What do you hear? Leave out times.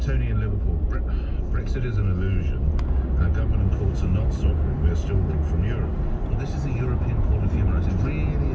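Inside a car at motorway speed: steady deep tyre and road rumble.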